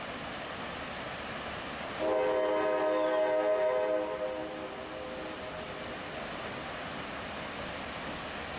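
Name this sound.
train horn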